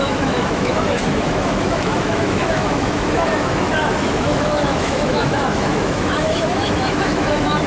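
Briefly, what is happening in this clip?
Indistinct chatter of several voices over a loud, steady background noise of a busy workroom, with a few faint clicks of handling.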